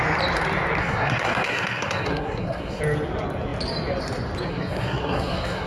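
Large-hall ambience of indistinct voices, with a short run of sharp table tennis ball clicks about one and a half seconds in.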